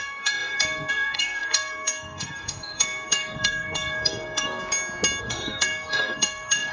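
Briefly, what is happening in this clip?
Approaching diesel freight locomotive sounding its multi-note air horn in repeated long blasts with short breaks. The train's rumble builds underneath as it nears.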